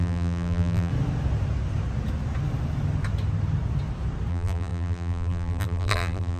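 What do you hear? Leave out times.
A motor vehicle's engine running close by in street traffic, a steady low rumble and hum.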